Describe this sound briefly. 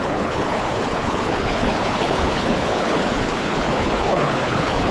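Steady rush of a small mountain stream tumbling over rocks in shallow rapids.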